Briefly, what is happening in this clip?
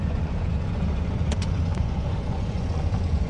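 Ford F-550 service truck's engine running as it drives over gravel.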